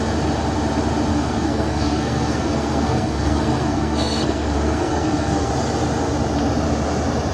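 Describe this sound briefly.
JCB 3DX backhoe loader's diesel engine running steadily under load while the backhoe digs and swings soil into a dump truck.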